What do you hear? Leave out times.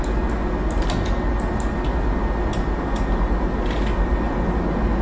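Light, irregular clicking of a computer mouse and keyboard, about a dozen sharp clicks spread unevenly, over a faint steady hiss.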